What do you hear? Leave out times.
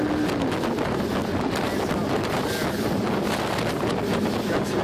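Motorboat engine running under way, with wind on the microphone and water rushing past the hull.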